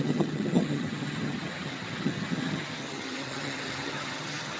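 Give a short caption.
Dodecacopter's twelve electric motors and propellers running in flight, a steady hum of several close tones.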